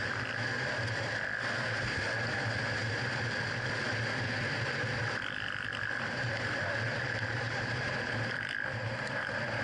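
2011 GasGas EC300 300 cc two-stroke single-cylinder enduro engine running at a fairly steady pace under way, heard from a camera on the bike, with wind noise over the microphone.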